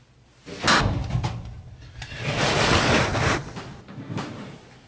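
A sharp clack about a second in, like a door or appliance door opening, then a longer stretch of rustling and handling as an armful of clothes is gathered up out of a laundry closet.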